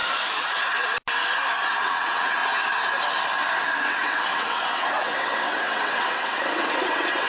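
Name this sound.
steam locomotive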